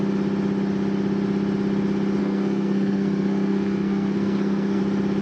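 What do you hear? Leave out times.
Outrigger boat's engine running steadily, a constant drone at one even pitch.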